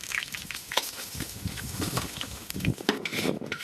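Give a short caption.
Pieces of sheep's neck sizzling as they fry in oil on a shallow black pan, with a metal spatula scraping and clicking against the pan as the meat is turned.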